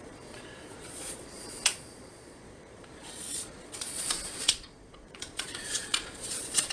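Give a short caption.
Crackling and rustling of a sheet of 3M adhesive transfer tape and its paper liner as it is handled and smoothed onto an aluminum bed plate, with scattered clicks and taps.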